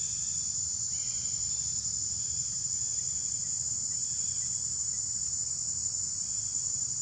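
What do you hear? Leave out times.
Loud, steady, high-pitched shrilling of an insect chorus, unbroken throughout.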